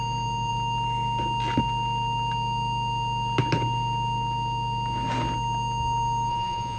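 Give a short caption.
Steady single-pitch test tone from a small audio oscillator keying an FM CB transmitter while its deviation is being set, over a steady mains hum, with a few faint clicks.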